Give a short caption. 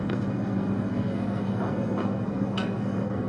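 Steady low mechanical hum in a kitchen.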